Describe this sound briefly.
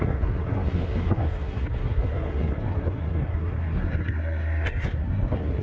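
Steady wind rumble buffeting the microphone of a camera mounted on a moving motorcycle, with the rush of riding along a wet road.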